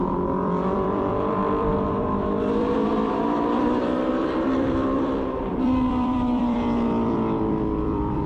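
A vehicle engine under way: its pitch climbs as it pulls, dips briefly about five and a half seconds in, then carries on at a lower pitch, like an upshift. Road noise runs beneath it.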